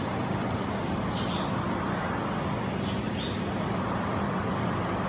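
Steady low machinery hum at an even level, with a few faint, short high chirps at irregular intervals.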